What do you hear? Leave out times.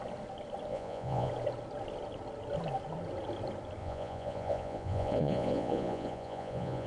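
Scuba divers' exhaled bubbles gurgling and crackling underwater, with soft low bumps now and then.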